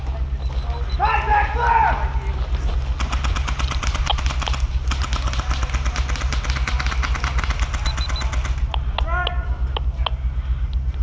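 Airsoft electric gun (AEG) firing full-auto at a distance: a rapid, even rattle of shots that lasts about five seconds. Voices call out briefly about a second in and again near the end, with a few single sharp cracks just before the second call.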